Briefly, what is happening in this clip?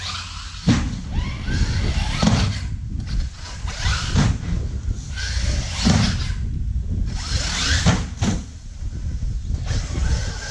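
Large-scale RC car driving hard, its motor and drivetrain whining up and down in pitch as it speeds up and slows again and again, over the noise of its tyres on the ground.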